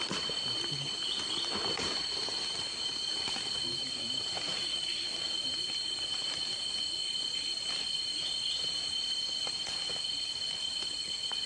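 Steady high, two-pitched drone of forest insects, with brush rustling and a few sharp twig snaps as people push through dense undergrowth; the loudest snap is about one and a half seconds in.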